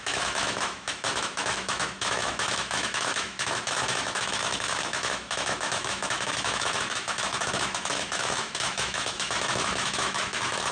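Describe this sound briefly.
Strings of firecrackers going off in a rapid, unbroken crackle of sharp bangs.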